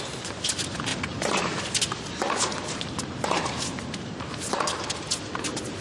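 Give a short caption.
Tennis rally.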